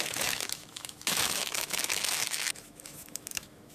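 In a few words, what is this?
plastic bag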